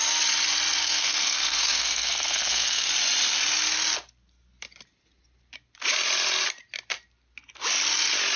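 Cordless drill boring out a brass rivet in a steel strip, with a steady motor whine. It runs for about four seconds and stops, gives a few short bursts, then runs steadily again near the end.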